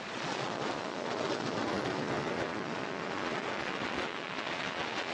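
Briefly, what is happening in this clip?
Surf breaking on a sandy beach a few metres away, several waves surging in and draining back.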